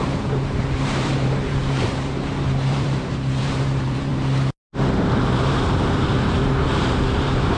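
Motor of a 19-foot aluminium boat running steadily at speed, a constant low hum under the rush of water off the hull and wind buffeting the microphone. The sound breaks off for a moment about halfway through, then carries on unchanged.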